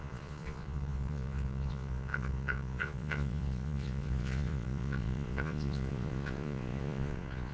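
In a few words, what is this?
street ambience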